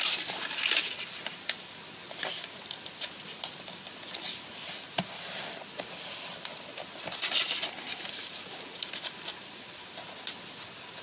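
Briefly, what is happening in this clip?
A sheet of origami paper being folded and creased by hand: faint, irregular crinkling and rustling, with short crisp clicks here and there.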